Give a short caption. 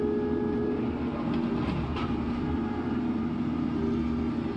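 Mini excavator running under load while its bucket digs a trench in root-filled dirt. The engine rumbles steadily under a hydraulic whine that swells and eases as the arm works, with a few short clunks and scrapes from the bucket.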